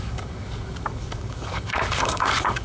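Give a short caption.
A picture book's page being turned: a few faint paper ticks.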